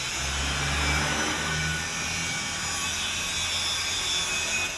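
A motor vehicle engine running with a strong hiss over it, its low note wavering in the first couple of seconds, then holding steady and easing off near the end.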